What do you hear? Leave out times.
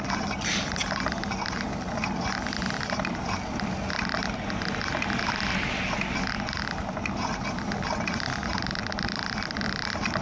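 Riding noise from a bicycle-mounted camera: steady wind and tyre rumble on asphalt, with frequent small rattles and clicks as the bike goes over bumps.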